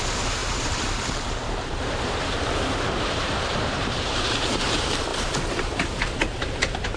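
Wind buffeting the microphone over the steady rush of foaming wake water behind a moving sportfishing boat. A quick run of sharp ticks comes near the end.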